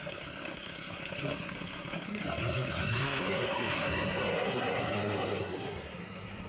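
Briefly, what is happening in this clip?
JCB backhoe loader's diesel engine running, growing louder several times as it works under load and easing back in between.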